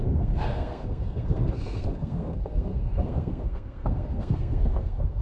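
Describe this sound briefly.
Wind buffeting the microphone in a small boat at sea, a steady low rumble.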